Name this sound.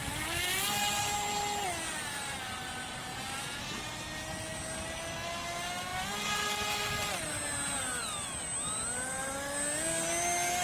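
RC boat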